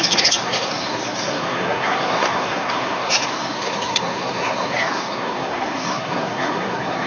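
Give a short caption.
European starlings calling.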